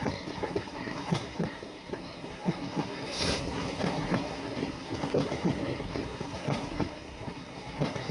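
Train wheels clicking over rail joints in evenly spaced pairs (clickety-clack), recurring about every second and a half, over the steady running noise of the moving train, heard from on board. A short hiss comes about three and a half seconds in.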